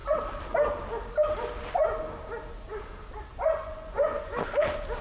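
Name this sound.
dog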